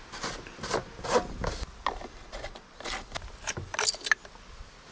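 Plastic screw caps on a gas can and a Stihl chainsaw's filler necks being twisted and handled: a run of short scraping rasps, with a few sharper clicks about four seconds in.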